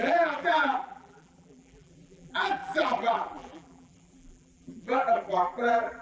Togbe Tawiah St, Ho, Ghana - church of ARS beginning of service
It was just after darkness fell we arrived at the church. Service was in the open air and a big fire was lightning the place. There we portrets of Wovenu and a small amplifier with microphone.